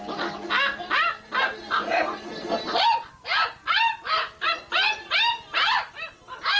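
Six-week-old Great Dane puppy barking in high, short yaps, a few at first and then a quick string of about ten, roughly two a second, through the second half.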